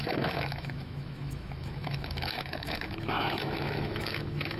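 Cardboard box and clear plastic bag rustling and crinkling as a new thermostat housing is taken out by hand, with scattered small clicks and one sharper click about halfway through.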